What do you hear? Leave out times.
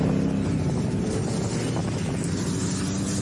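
Motorcycle engine pulling hard at a steady high pitch.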